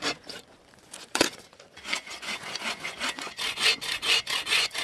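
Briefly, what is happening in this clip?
Hand saw cutting firewood in quick back-and-forth strokes, in two bouts with a pause between them. A single sharp knock falls in the pause.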